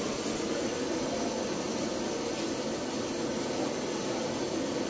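Handheld gas torch flame hissing steadily as it heats a motorcycle exhaust header to turn the metal blue.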